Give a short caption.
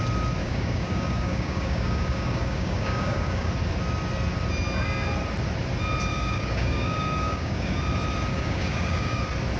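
Construction-site machinery running with a steady low rumble while a backup alarm beeps on and off.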